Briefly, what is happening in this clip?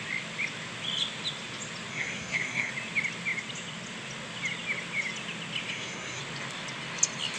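Small birds chirping and singing.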